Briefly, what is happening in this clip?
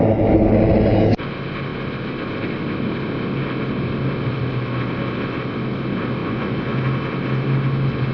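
Helicopter noise across hard cuts between clips.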